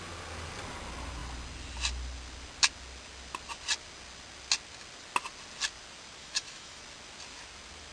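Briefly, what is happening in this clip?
Bill hook blade striking a wooden board in repeated chops: about a dozen sharp, separate knocks at irregular intervals.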